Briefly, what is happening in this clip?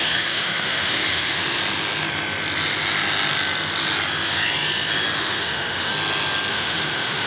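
Electric sheep-shearing clippers running steadily, cutting through a sheep's thick, matted wool, with a constant high-pitched hum from the motor.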